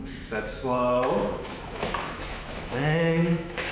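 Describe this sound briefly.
Three drawn-out shouted voice calls.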